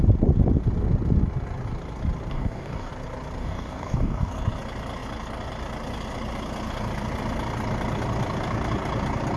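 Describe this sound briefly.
DAF XF 105.410 truck's PACCAR MX straight-six diesel idling steadily.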